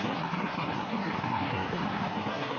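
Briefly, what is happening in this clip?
Single-engine light plane's piston engine and propeller droning steadily in flight, under heavy wind rush on a camera mounted outside under the wing.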